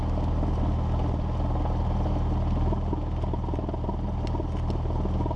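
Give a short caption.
Cessna 172's piston engine and propeller running at low taxi power: a steady low drone.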